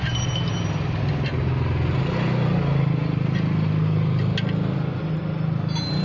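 Steady low hum of a running vehicle engine, with a few faint clicks.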